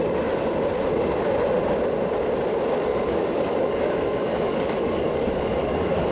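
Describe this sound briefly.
Tatra KT8D5 articulated tram running at steady speed, heard from inside the passenger saloon: a steady rumble of wheels on the rails with faint steady whining tones above it.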